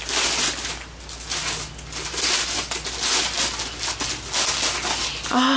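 Packaging rustling and crinkling as it is handled, in irregular bursts, with a brief vocal sound near the end.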